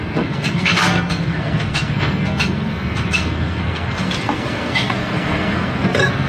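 Scattered light metallic clicks and clinks of small carburetor parts and hand tools being handled, over a steady low engine-like hum.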